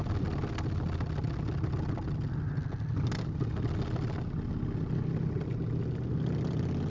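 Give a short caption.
Harley-Davidson V-twin motorcycle engine running while riding.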